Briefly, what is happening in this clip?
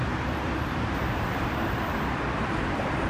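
Steady city street traffic noise.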